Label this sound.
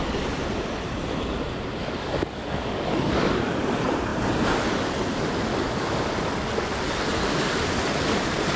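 ocean waves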